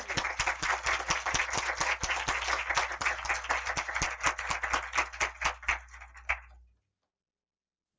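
Audience applauding, thinning out and stopping about six and a half seconds in.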